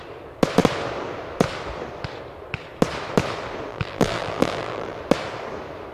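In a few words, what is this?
fireworks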